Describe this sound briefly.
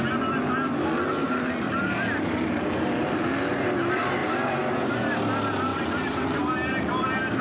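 Several dirt-track modified race cars at speed, their engines revving up and down in overlapping rising and falling pitches as they lap the oval.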